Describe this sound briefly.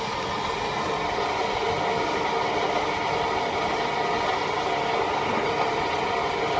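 Center-pivot irrigation drive gearbox with a 50:1 reduction running on a test bench, turned by an electric motor: a steady mechanical hum with a held whine.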